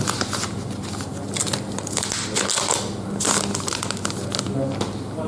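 Foil wrapper of a Panini Prizm trading-card pack being torn open and crinkled in the hands, in several bursts, loudest about halfway through.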